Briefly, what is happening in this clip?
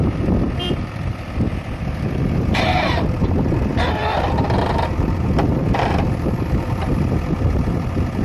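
JCB 3DX backhoe loader's four-cylinder diesel engine running under load as the backhoe digs and dumps sand, with irregular rushes and clanks from the bucket and arm.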